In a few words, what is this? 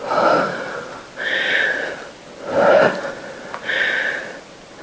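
breathing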